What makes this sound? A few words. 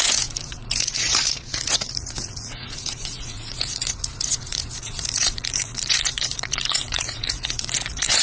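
plastic crinkling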